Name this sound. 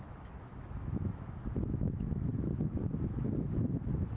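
wind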